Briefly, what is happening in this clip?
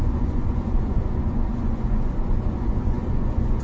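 Steady road and engine noise inside a car cruising on a highway.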